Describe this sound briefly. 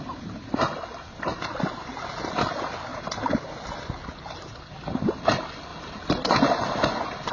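Fish leaping out of the water and splashing back many times at irregular intervals, over a steady gurgle of water churning at a pipe outlet.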